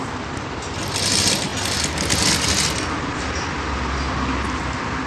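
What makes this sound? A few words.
sewing machine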